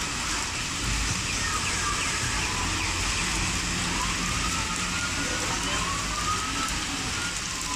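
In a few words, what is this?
rain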